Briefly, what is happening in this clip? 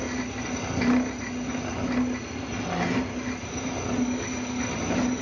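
Milling machine's toothed disc cutter cutting a jaw slot into a metal clutch blank.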